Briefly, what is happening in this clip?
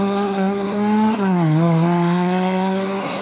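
Lada 2107 rally car's four-cylinder engine driven hard. The revs climb and drop sharply again and again through gear changes and lifts for corners, with steadier full-throttle stretches in between.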